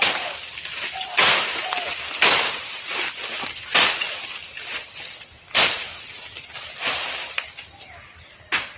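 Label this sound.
blade chopping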